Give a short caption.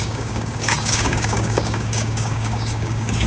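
Pigeons shuffling and tapping about in a wire-mesh landing cage, with scattered faint light clicks.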